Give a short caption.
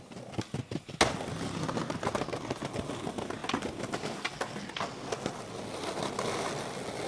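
Skateboard wheels rolling over street asphalt in a steady grinding hiss, broken by a few sharp clacks of the board.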